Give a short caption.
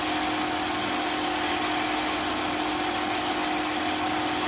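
Metal-cutting bandsaw running and sawing steadily through a solid round 304 stainless steel bar: an even, unchanging hum with two held tones over the hiss of the cut.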